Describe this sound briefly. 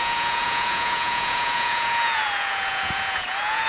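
Magnetic-base drill boring an 11/16-inch hole through a steel truck frame rail.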